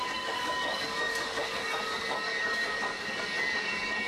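Passenger train rolling past, with a steady rumble of wheels on rail and a few steady high squealing tones held over it.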